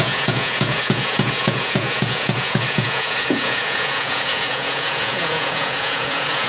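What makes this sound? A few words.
hammer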